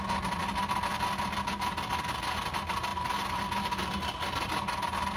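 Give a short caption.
1940s Craftsman drill press running steadily, a whine over a low hum, while it drills small stitching holes in leather.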